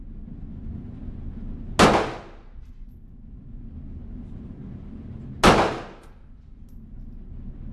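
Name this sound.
handgun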